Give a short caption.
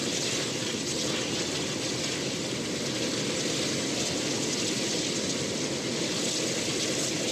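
UH-60 Black Hawk helicopter running on the ground with its main rotor turning: the steady noise of its twin turboshaft engines and rotor, with a thin steady whine.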